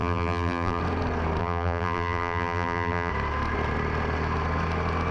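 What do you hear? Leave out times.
Quarter midget race car's small single-cylinder engine running at speed, heard from on board the car.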